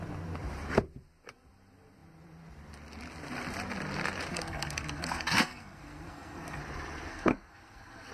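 Three sharp clunks from the cab of a 2015 Chevrolet Colorado crew cab pickup: a rear seat latching into place about a second in, then the rear door latch opening about five seconds in and the door shutting about two seconds later. A low hum runs underneath, from the idling engine.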